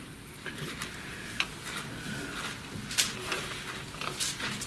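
Thin Bible pages being turned, with soft paper rustles and scattered small taps and crackles as the book is leafed through to a passage.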